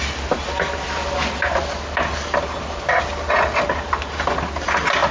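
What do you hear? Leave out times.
Timing-belt cover being pressed into place over the timing belt by hand: irregular clicks, knocks and rubbing of the cover against the engine.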